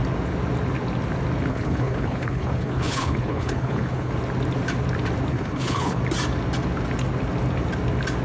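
Metal ladle pressing thick blended soup through a stainless mesh strainer, with a few short scrapes of the ladle on the mesh about two and a half seconds in and again around five and a half seconds in, over a steady low hum.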